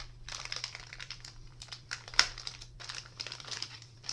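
Clear plastic bag crinkling as a folding knife is slid out of it, in irregular crackles with one sharp, louder crackle about two and a half seconds in.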